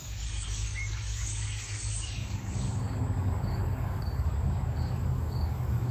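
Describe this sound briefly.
Insects chirring in a steady, high, even trill over a low rumble.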